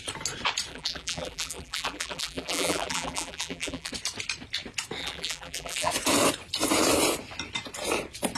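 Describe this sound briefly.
Close-miked eating: noodles slurped and chewed in quick, irregular bursts, with chopsticks and spoons clicking against the bowls.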